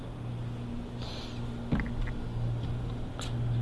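A steady low hum with a fainter overtone above it, likely from a nearby machine. There is a short hiss about a second in, and a few light clicks.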